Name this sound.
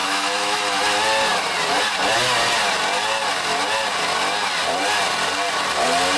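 chainsaw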